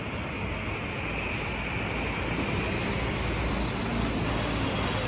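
Steady vehicle running noise: a continuous rumble and hiss with no distinct events. A faint steady high tone joins about halfway through.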